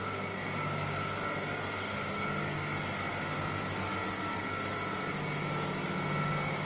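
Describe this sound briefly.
Bona electric floor scrubber running steadily while washing a bamboo parquet floor: a motor whine with two high steady tones over a low hum that pulses unevenly.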